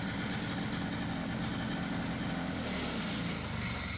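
Vintage Ski-Doo snowmobile's 299 single-cylinder two-stroke engine running steadily on its freshly rebuilt Tillotson carburetor.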